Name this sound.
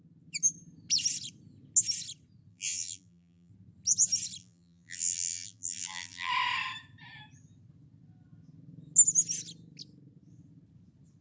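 parrot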